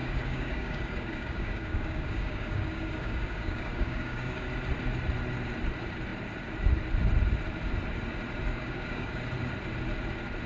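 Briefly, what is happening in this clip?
San Francisco cable car running uphill: the steady rumble and whine of the cable and wheels on the rails, with a few heavier clunks.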